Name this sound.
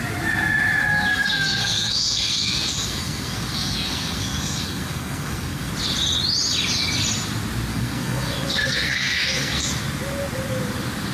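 bird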